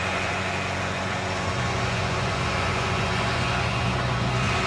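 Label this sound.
snowmobile engine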